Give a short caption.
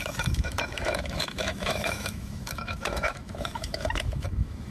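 Plastic toys being handled in sand: a quick run of small hard clicks and clinks as the toy digger bucket and dinosaur figure knock together and scrape.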